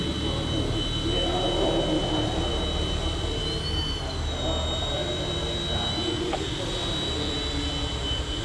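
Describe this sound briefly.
Eachine E129 micro RC helicopter flying low.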